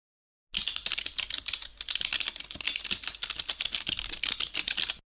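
Computer keyboard typing: a quick, irregular run of key clicks that starts about three-quarters of a second in and stops shortly before the end.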